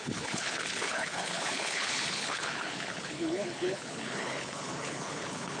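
Steady rushing noise of mountain bikes riding a dirt trail, with a few sharp knocks and a faint brief voice about halfway through.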